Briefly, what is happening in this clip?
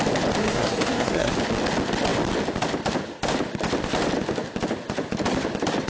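Many M16 rifles firing semi-automatic at once along a firing line, the shots overlapping into continuous dense gunfire with no pause.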